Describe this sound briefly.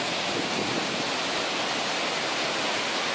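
Tall waterfall pouring close by: a steady, loud rush of falling water.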